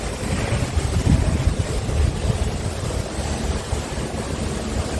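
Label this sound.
truck engine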